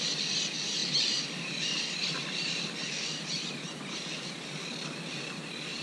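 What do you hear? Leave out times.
Monk parakeets calling at the nest: a run of short, separate calls.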